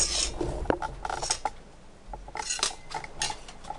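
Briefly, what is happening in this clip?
Painted steel frame rails and a plate from a Toro MX5000 mower being shifted and set down on a steel welding table, giving repeated clanks, clinks and scrapes of metal on metal.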